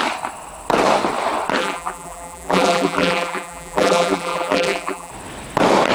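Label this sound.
firework battery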